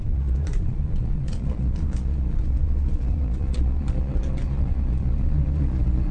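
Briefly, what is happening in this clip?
Scania Omniexpress coach's diesel engine running.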